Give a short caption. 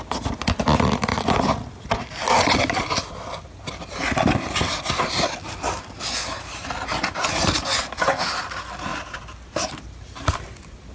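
Hands opening a small taped cardboard box: cardboard flaps scraping and tape tearing loose, with a couple of sharp snaps.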